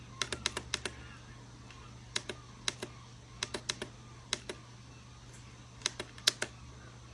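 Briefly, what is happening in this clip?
Small tactile buttons on a Viofo A119 dashcam clicking under a thumb. The presses come irregularly, sometimes singly and sometimes several in quick succession, as its settings menus are scrolled through, over a low steady hum.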